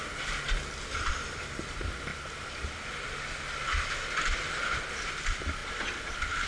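Leitner chairlift running through its station: a steady whine over a low rumble, with irregular knocks and clunks as the chair travels through the station machinery.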